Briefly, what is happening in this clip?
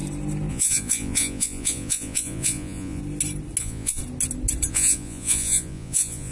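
Small metal hand trowel digging into dry, stony soil.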